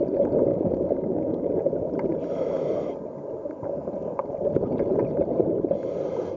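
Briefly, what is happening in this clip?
Underwater sound of scuba breathing: a steady, muffled rumble of exhaled bubbles.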